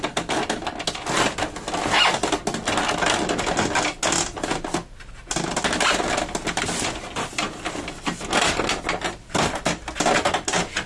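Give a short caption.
Plastic housing and carriage parts of a Canon PIXMA MP-series printer being handled and worked apart by hand: irregular clicks, knocks and scraping of hard plastic.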